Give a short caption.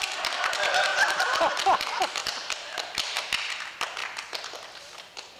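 A small group of people clapping hands.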